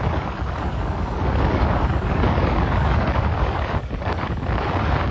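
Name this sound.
wind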